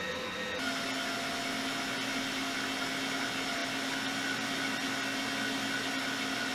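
Electric stand mixer motor running steadily with a whine as its dough hook kneads bread dough; its tone shifts to a new steady pitch about half a second in. Near the end the motor is switched off and its whine falls away as it winds down.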